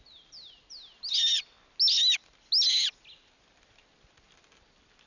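A bird of prey calling: a few faint, falling chirps, then three loud, shrill calls about two-thirds of a second apart.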